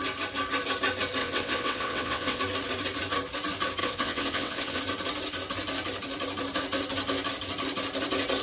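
Balloon whisk beating egg whites in a tipped stainless steel bowl, the wires rattling and scraping against the metal in a fast, even rhythm of many strokes a second. The whites are still at the frothy, foamy stage.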